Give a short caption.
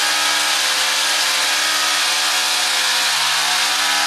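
Water running through the plumbing of a newly fitted under-sink water filter, with a loud, steady buzzing hum at one constant pitch over the hiss of the flow.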